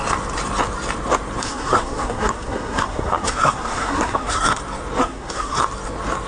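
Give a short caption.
Freezer frost being scraped off by hand and bitten and chewed: a dense run of crisp crunching and crackling, with a few louder bites.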